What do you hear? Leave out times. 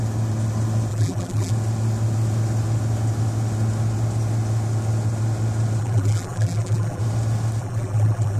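Claas Mercator 60 combine harvester running while harvesting wheat: a steady engine drone over the noise of its working machinery.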